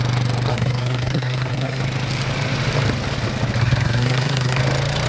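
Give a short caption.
ATV engines running: a steady engine hum from a quad close by while other quads pull away over gravel.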